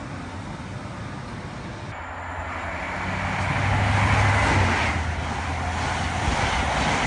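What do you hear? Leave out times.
Express passenger train running past along the platform: steady rolling noise of the coaches on the rails.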